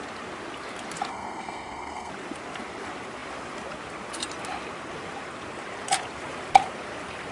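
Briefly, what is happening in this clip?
Raw crab being cleaned by hand on a wet board: scattered small clicks and taps of shell against the board.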